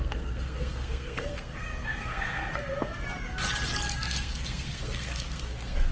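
Water poured from a dipper into a stainless steel pot of soup, a steady splashing pour that starts about halfway through and keeps going. Before the pour, a rooster crows.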